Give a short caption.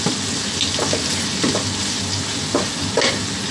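Shrimp, green chilies, garlic and ginger sizzling steadily in a hot nonstick frying pan, with scattered sharp knocks of a wooden spatula against the pan as the food is stirred.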